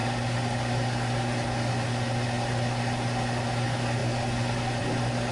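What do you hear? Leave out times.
Samsung WD136 front-loading washer-dryer washing: its direct-drive drum turns the wet load with a steady hum over the even swish of water and tumbling clothes.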